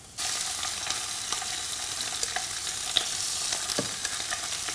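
Marinated fish sizzling as it is laid skin side down into a frying pan of hot canola oil on high heat; the sizzle starts suddenly about half a second in. It then holds as a steady hiss with scattered small pops.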